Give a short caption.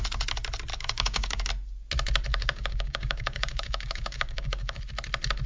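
Logitech MX Mechanical Mini low-profile mechanical keyboard with tactile switches and aftermarket keycaps, typed on steadily at speed: a dense run of key clacks.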